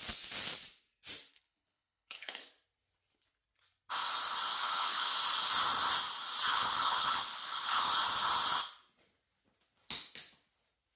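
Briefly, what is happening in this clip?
Compressed-air blow gun hissing in bursts, clearing aluminum shavings out of a freshly tapped head-bolt hole in the engine block: a couple of short blasts.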